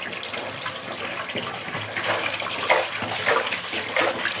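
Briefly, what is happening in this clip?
Water running and splashing as a plastic fan grille is washed and scrubbed by hand with a wet cloth.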